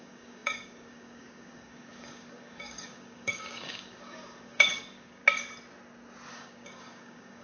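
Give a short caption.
Metal fork clinking against a glass mixing bowl while tossing couscous salad.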